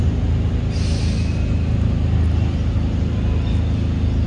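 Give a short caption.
A motor running steadily with a low, even hum, with a few brief soft rustles on top.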